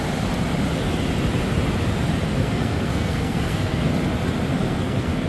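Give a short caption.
Steady low rush of ocean surf, with wind on the microphone.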